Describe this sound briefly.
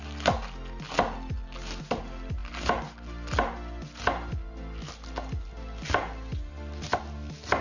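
A broad-bladed kitchen knife chops cavolo nero into thin strips on a wooden cutting board.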